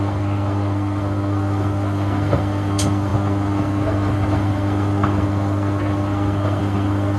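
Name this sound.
washing machine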